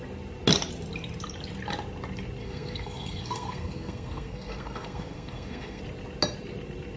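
Orange juice pouring from a jug into a glass full of ice cubes, with a sharp clink about half a second in and another near the end.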